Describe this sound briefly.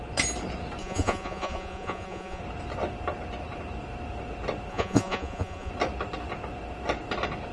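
Hand spanners clinking and clicking against metal and bolts, in scattered short strikes.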